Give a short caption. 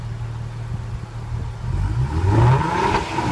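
Supercharged 3.0 V6 of a 2014 Jaguar XF running at idle, heard at its twin exhaust tailpipes.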